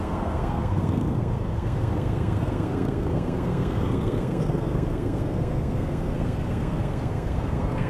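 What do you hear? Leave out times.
Steady road and wind noise while riding an old Yamaha Mio scooter through traffic, with its single-cylinder engine running underneath and other vehicles around.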